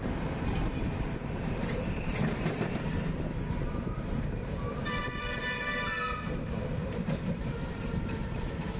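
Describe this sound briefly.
Road traffic noise of engines and rumble.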